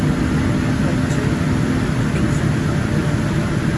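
Steady low cabin rumble of a Boeing 787-9 taxiing, heard inside the cabin next to its GE GEnx-1B engine running at low taxi power. A faint steady hum drops out a little over two seconds in.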